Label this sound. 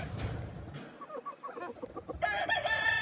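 rooster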